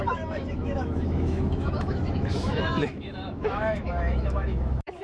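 Several young people's voices talking and calling out at once inside a moving bus, over the steady low drone of its engine and road noise. The sound cuts off abruptly about five seconds in, and different voices follow without the drone.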